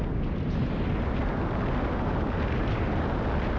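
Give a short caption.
Snowmobile running at a steady cruising speed, its engine hum largely buried under heavy wind buffeting on the microphone.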